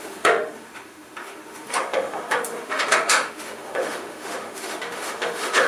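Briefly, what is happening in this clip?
Irregular metallic clicks, knocks and scraping as a car bonnet is set onto its hinges and fastened by hand, with no engine running.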